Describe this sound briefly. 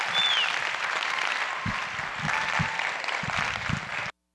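Audience applauding. The applause runs dense and even.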